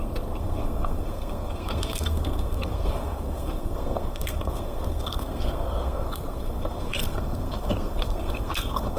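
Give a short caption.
A person chewing and biting food, with many small wet clicks and crunches.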